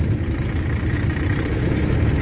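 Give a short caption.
Mercedes-Benz O-400RSD bus chassis's diesel engine running steadily at idle.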